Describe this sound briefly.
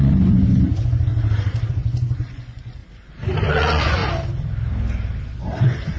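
Elephants calling: a deep, steady rumble.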